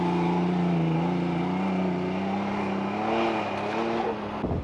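Toyota Tacoma pickup's engine revving hard under load as it climbs a loose sand slope, its pitch rising slowly, then wavering, before it cuts off abruptly near the end.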